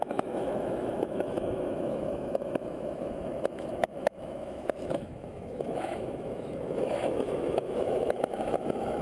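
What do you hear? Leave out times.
Skateboard wheels rolling over smooth concrete: a steady rumble that swells and eases with speed, broken by a few sharp clicks.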